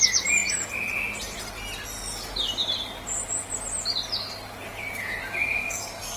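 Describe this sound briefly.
Small birds chirping and calling, many short high calls one after another.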